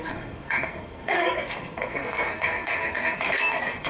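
Squeaking and rubbing as a snug cover is twisted and pushed onto the end of a rifle scope, in a run of short squeaks.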